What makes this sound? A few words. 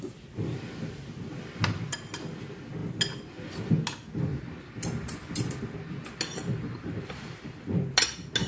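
cutlery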